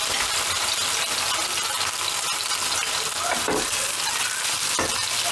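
Broth-soaked bread slices sizzling steadily as they fry in oil in a nonstick pan. Two sharp clicks come about three and a half and four and a half seconds in, as another slice is laid in with metal tongs.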